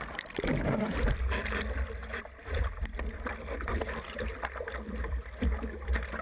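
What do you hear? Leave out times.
Seawater splashing and rushing close around a surfboard-mounted action camera, with a heavy low rumble of water and wind on the microphone.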